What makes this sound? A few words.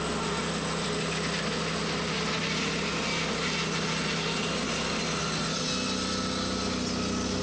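sawmill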